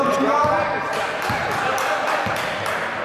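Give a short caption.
A basketball being dribbled on a hardwood gym floor during a game, with indistinct shouts and chatter from players and spectators echoing in the hall. There are a couple of brief high sneaker squeaks.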